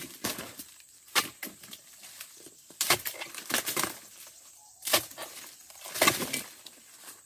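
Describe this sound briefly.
Oil palm fronds being cut off with a dodos, a chisel blade on a pole.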